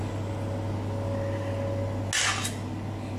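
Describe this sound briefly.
Kitchen knife chopping through soft goat's cheese and striking a glass cutting board.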